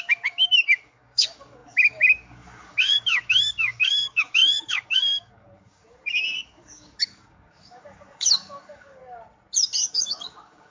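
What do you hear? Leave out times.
Oriental magpie-robin singing: varied phrases of sliding whistled notes and quick runs of repeated chirps, in bursts with short pauses between them.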